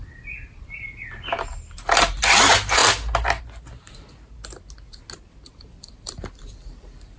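Cordless impact driver run in a short burst of about a second and a half, about two seconds in, driving a screw into the nail gun's plastic housing, with small tool-handling clicks and knocks around it.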